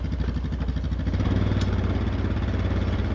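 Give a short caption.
Riding lawn tractor's small engine running steadily as it pulls a loaded trailer, with occasional clicks and knocks.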